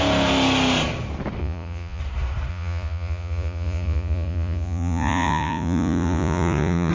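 Chevrolet K20 squarebody pickup's small-block V8 running loud under throttle, its pitch falling about half a second in and settling into a steady low exhaust drone. Near the end the engine revs, rising in pitch.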